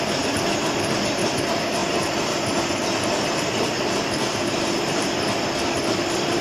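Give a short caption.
Gear hobbing machine running and cutting teeth into a worm wheel: a steady, unchanging machine noise with a constant low tone.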